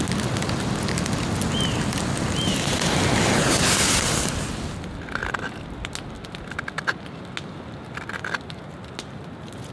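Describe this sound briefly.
Knife blade cutting and scraping a wooden spoon by hand.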